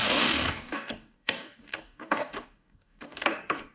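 A cordless drill-driver runs briefly, driving in a motorcycle foot peg bracket bolt, and stops under a second in. It is followed by a string of light clicks and knocks as tools and metal parts are handled.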